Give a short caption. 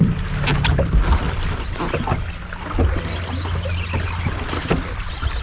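Water lapping against a bass boat's hull, with scattered small knocks and clicks and a low steady hum underneath.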